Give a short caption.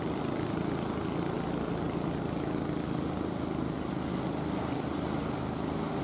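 Engines of wooden fishing boats running steadily under the wash of waves and wind on the microphone.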